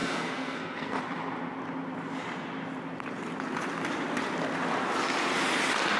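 Hockey skates carving and scraping on rink ice, with a few sharp stick-and-puck clicks, then a loud scraping hiss about five and a half seconds in as the skater cuts in at the net and the goaltender drops and slides in his pads. A steady hum from the rink's machinery runs underneath.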